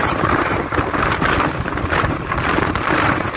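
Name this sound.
wind noise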